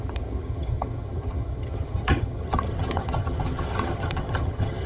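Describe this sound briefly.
Small screwdriver working screws into a Lenovo G50-70 laptop's bottom case: light, irregular clicks and ticks of bit, screw and case.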